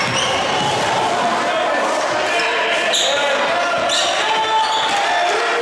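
Live basketball game sound in a gymnasium: the ball dribbled on the hardwood court, with brief high squeaks from sneakers, under a steady mix of spectators' and players' voices echoing in the hall.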